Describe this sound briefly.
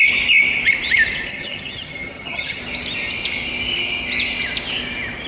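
Songbirds chirping.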